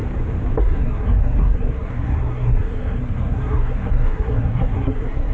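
A silicone spatula stirring soap batter in a plastic measuring cup, with faint scrapes and a few light taps against the cup's side, over a steady low hum.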